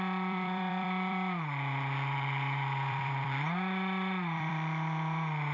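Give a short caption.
Electric motor and propeller of a foam RC plane, heard from on board: a steady hum with a ladder of overtones, over a constant hiss. Its pitch steps up and back down as the throttle changes.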